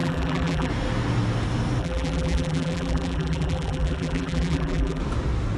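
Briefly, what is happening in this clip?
Airport apron shuttle bus running with a steady low engine rumble and passengers' chatter.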